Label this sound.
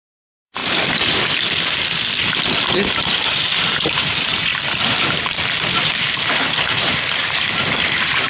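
frying bacon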